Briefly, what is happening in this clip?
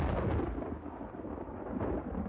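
Close thunderclap.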